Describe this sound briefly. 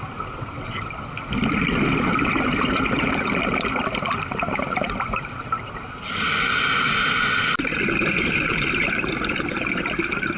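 Scuba diver breathing through a regulator underwater.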